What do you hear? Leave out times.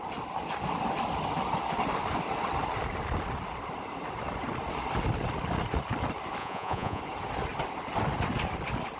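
Indian Railways passenger train running along the track, heard from aboard a coach: a steady rumble of wheels on the rails with scattered rail-joint clicks.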